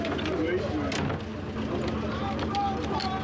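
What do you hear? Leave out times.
Steady low drone of a passenger ferry's engine.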